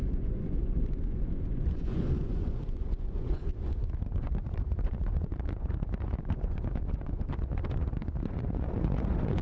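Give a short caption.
A vehicle driving steadily, its engine and tyre noise mixed with wind buffeting the microphone.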